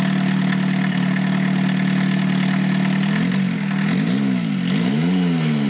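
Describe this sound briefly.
A 1981 Volkswagen Rabbit pickup's 1.6-litre diesel engine idling steadily, which the owner calls pretty quiet.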